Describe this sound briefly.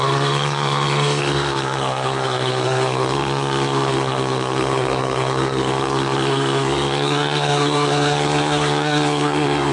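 A 250cc single-cylinder four-stroke dirt bike engine held at high revs while standing still, run hard as a so-called warm-up. The pitch sags and recovers a few times.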